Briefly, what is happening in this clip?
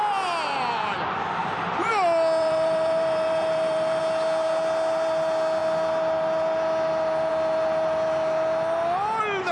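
Television football commentator's goal call.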